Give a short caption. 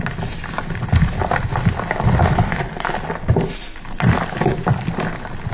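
Blocks of gym chalk being snapped and crushed by hand: repeated dry crunches and cracks, with crumbled pieces and powder falling into the tray.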